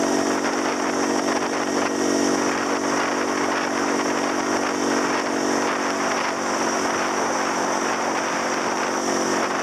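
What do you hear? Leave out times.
Motor scooter's engine running steadily at cruising speed, heard from on board, with an even rush of wind and road noise.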